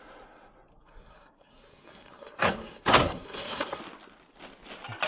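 Scrap metal clanking as it is loaded: a quiet start, then two sharp hits about two and a half and three seconds in, followed by rattling clatter and a few more hits near the end.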